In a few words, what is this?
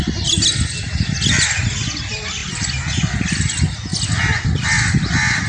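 crow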